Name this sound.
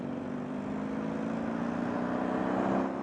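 truck engine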